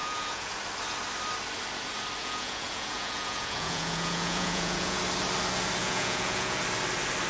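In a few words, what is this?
truck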